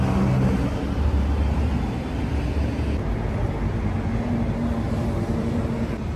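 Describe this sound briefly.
Outdoor street ambience: a steady low rumble of road traffic.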